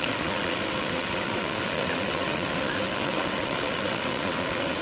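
River pushboat's diesel engine droning across the water: a steady, even hum that does not change.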